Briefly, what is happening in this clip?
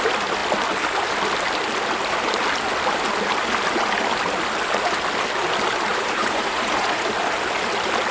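Shallow stream running over rocks and pebbles: a steady, even rush of water.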